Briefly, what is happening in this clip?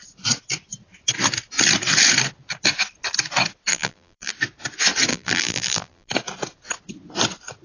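Chart paper being handled and worked by hand.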